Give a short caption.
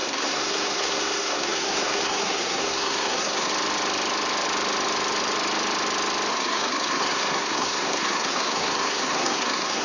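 Single-cylinder Tecumseh engine on a Snapper Hi Vac push mower running steadily just after restarting.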